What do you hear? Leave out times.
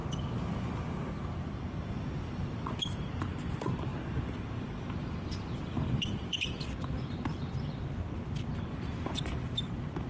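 Scattered sharp knocks of a tennis ball being struck and bouncing during play, at irregular intervals, over a steady low background rumble.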